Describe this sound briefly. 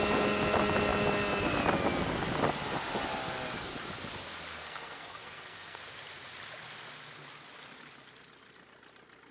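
An 8 hp outboard motor running at full throttle, driving an inflatable canoe at top speed, with bursts of rushing water and wind noise over its steady note.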